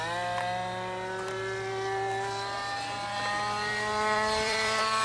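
Radio-controlled model Cessna's electric motor and propeller whining. The pitch rises sharply at the start as the motor speeds up, then holds high with slow shifts, getting louder near the end.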